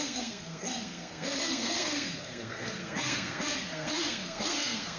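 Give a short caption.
Nitro glow engine of a Kyosho FO-XX GP radio-controlled car, revving up and down again and again as the car is driven in short throttle bursts.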